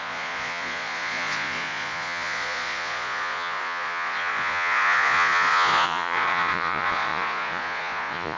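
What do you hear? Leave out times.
Traffic noise heard while moving along a road, with wind on the microphone.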